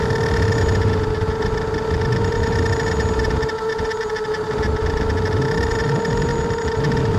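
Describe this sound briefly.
ImmersionRC Vortex FPV racing quadcopter's electric motors and propellers whining at cruise, heard through its onboard camera, with a shifting low rumble beneath.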